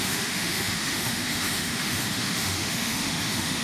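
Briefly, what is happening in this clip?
Automatic carton folder-gluer running: a steady, unchanging mechanical whir of belts, rollers and drives as cartons feed through, with a faint constant high whine.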